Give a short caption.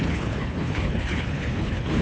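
Freight train's boxcars and flatcars rolling past.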